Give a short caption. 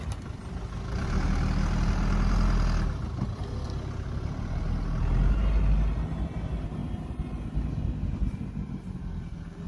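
Engine of a small truck loaded with firewood logs, running under load over a rough dirt track and rising and easing with the throttle several times.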